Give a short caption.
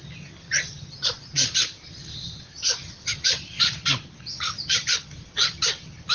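Young egret feeding from a plate.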